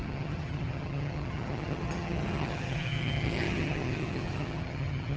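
Road traffic on a busy city street: vehicles running and passing with a steady low rumble, and a passing hiss in the middle.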